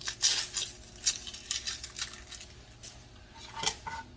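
Dry outer skin being peeled by hand off a halved onion: irregular papery crackles and rustles, louder about half a second in and again near the end.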